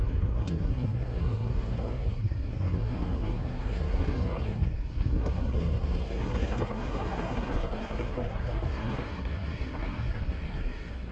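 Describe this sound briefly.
Santa Cruz Nomad full-suspension mountain bike descending a packed-dirt trail at speed: wind rushing over the action camera's microphone and knobby tyres rumbling on the dirt, a loud steady rush that dips briefly a few times.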